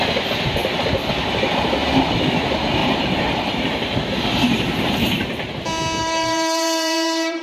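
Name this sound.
train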